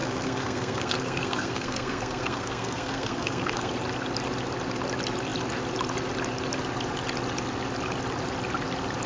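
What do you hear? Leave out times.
Aquarium water circulating with a steady trickling, splashing flow, over a low steady hum from the tank's pump, with many scattered tiny crackles.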